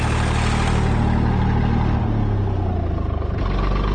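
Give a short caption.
IMT 533 tractor's three-cylinder diesel engine idling steadily on freshly overhauled injectors.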